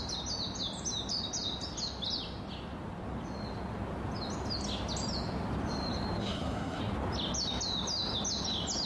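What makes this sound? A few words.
birds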